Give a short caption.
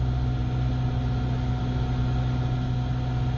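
Cessna 172's piston engine and propeller droning steadily in cruise flight, heard inside the cockpit as a loud, even low hum that holds one pitch.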